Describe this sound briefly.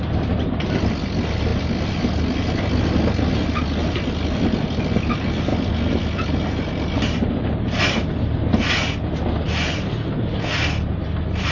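Sailboat winch being cranked with a handle.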